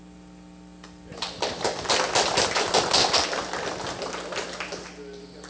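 Scattered applause from a small audience, starting about a second in and dying away near the end.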